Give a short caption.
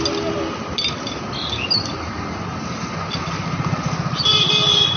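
Street noise.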